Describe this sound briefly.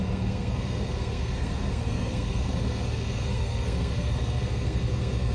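Semi truck's diesel engine idling, heard from inside the cab: a steady low rumble.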